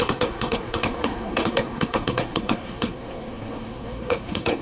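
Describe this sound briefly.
Rapid, irregular clicking of keys being tapped, as in typing, going on almost without pause over a faint steady hum.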